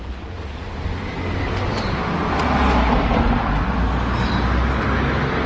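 A road vehicle driving past, its rumbling rush of noise swelling to its loudest about halfway through and then fading.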